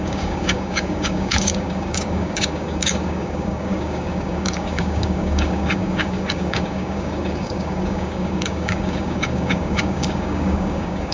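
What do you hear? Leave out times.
Small metal hand tools clicking and tapping against an opened smartphone's internal frame and parts, in irregular sharp clicks with a few louder ones, over a steady low hum.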